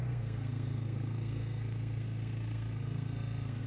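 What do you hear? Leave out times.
ATV (quad) engine running steadily while the quad is ridden along a dirt trail.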